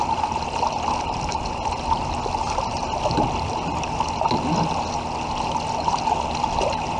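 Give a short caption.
Steady rush and trickle of fast river current, with a few brief, sharper knocks.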